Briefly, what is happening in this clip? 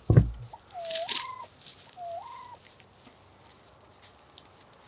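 Wild turkeys calling close by.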